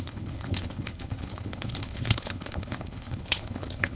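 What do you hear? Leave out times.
Fireplace fire crackling: irregular sharp pops and snaps, scattered throughout, over a steady low rumble.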